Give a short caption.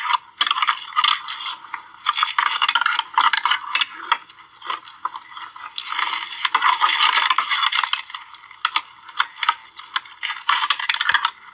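White-tailed deer bucks jostling at a feeder trough right against the camera: scattered clicks and knocks with rough scraping.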